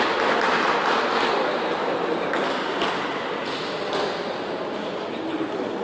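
A few sharp clicks of a table tennis ball, the clearest about two and a half seconds in, over the steady background noise of a large sports hall.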